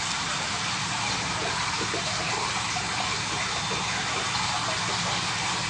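Steady, even hiss of background noise, with only faint small sounds of a hand screwdriver turning screws into the metal top cover of a DLMS audio processor.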